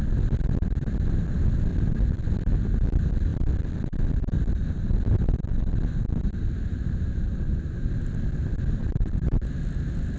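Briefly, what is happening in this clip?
Steady, loud rumble of wind buffeting the microphone mixed with road noise from a moving vehicle, with no distinct engine note standing out.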